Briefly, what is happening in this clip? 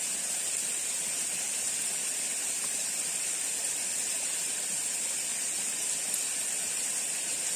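Steady outdoor forest ambience: an even rushing noise with a continuous high-pitched hiss on top, holding the same level without breaks.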